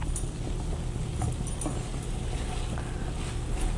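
Wooden spatula stirring and scraping grated cauliflower masala in a nonstick frying pan, with the mix sizzling steadily. A few light scrapes and taps of the spatula on the pan are scattered through it.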